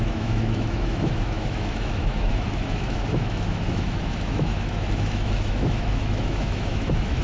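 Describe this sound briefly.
Cabin noise of a 2007 Lexus LX 470 driving on a wet highway: a steady low rumble of its new Michelin Defender tires on wet pavement and its V8 engine, with scattered light ticks.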